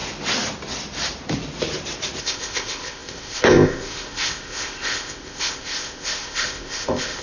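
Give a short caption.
Hands pressing and rubbing bread dough out on a floured countertop, a faint repeated rubbing.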